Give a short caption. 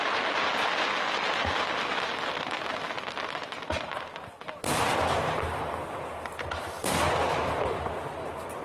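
Daytime fireworks barrage.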